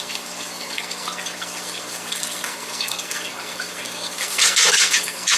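Caged budgerigars making faint scattered chirps and clicks over a low steady hum. About four and a half seconds in comes a short burst of loud sharp knocks and rattling, with one more knock just after.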